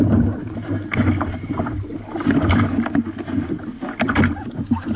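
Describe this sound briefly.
Choppy water slapping and knocking against a small boat's hull, a dense run of irregular splashes and knocks over a steady low rumble.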